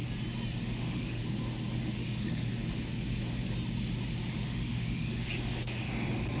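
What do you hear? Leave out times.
A steady low hum, like a motor running, over a faint constant background noise.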